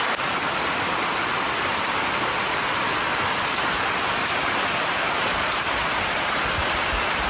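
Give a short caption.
Steady rain falling.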